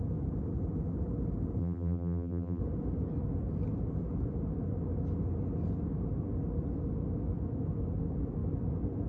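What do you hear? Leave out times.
Steady roar of an Airbus A320 cabin in flight: engine and airflow noise heard from a window seat over the wing, with a few faint clicks.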